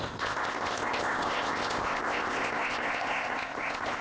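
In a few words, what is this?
audience applause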